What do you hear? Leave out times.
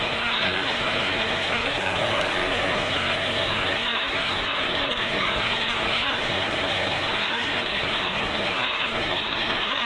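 F-27C Stryker RC flying wing's electric motor and pusher propeller whining at one steady pitch under loud, constant wind rush on the onboard camera's microphone, the plane cruising at an even throttle.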